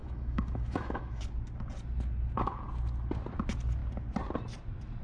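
Tennis rally on a hard court: a racket hits the ball with a sharp pop, answered by the ball bouncing and the far player's return. There are several hits and bounces, the loudest about every three seconds, with shoe scuffs between them.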